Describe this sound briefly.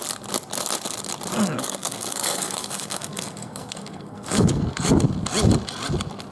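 Clear plastic packaging bag crinkling and rustling as a hand-squeeze toy fan is unwrapped.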